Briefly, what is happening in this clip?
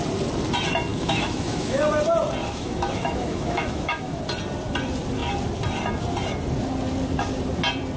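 Potato patties sizzling in oil on a large flat griddle while two steel spatulas chop and scrape through them, with frequent irregular metal clinks and scrapes.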